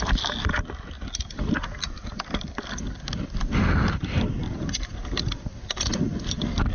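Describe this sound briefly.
Metal clinking and scraping of a ropes-course safety clip riding along a steel cable, with knocks from the suspended wooden bridge and a low rumble on the microphone.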